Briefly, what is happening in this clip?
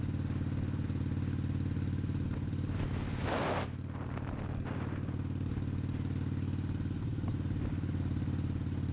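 Harley-Davidson Sportster's air-cooled V-twin engine running steadily under way, heard from the bike itself.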